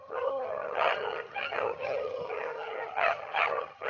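A pack of beagles baying in the brush: many voices overlapping in short yelps and drawn-out howls. The hounds are running a rabbit on its trail.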